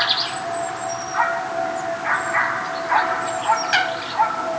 Hackney Marsh, London, Greater London, UK - Sunrise recording of wildlife
Stereo recording at sunrise